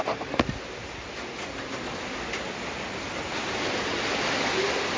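Heavy rain falling steadily, with a few sharp taps about half a second in; the rain grows louder toward the end.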